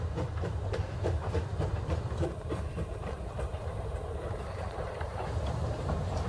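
Baldwin steam locomotive and its passenger train running slowly past, a low rumble with a rhythmic clicking of about three a second that fades after the first few seconds.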